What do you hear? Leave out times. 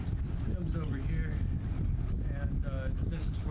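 Water from a PVC pipe splashing steadily through a mesh filter sock onto a filter pad in an aquaponics gravel grow bed.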